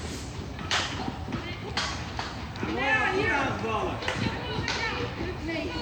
Soundscapes > Urban
Dutch girls hockey training with male coach evening HZA
Dutch hockey girls being trained by a male coach. Recorded in the evening with an iPhone 16 in stereo.